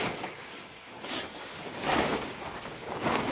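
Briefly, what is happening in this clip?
Large white plastic tarpaulin rustling and crackling in irregular swishes as it is pulled, lifted and spread out by hand, with an occasional sharper snap of the sheet.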